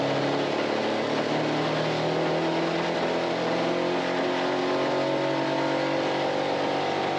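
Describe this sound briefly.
A small pickup's engine runs on red aerosol spray paint sprayed into its intake while the truck is driven on a chassis dyno.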